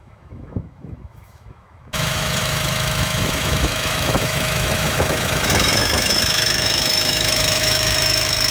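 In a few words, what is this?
jackhammer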